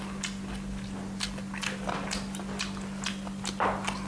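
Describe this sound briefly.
Close-miked eating of crispy fried chicken legs: irregular crunches and crackles of the crust between bites, with chewing. A steady low hum sits underneath.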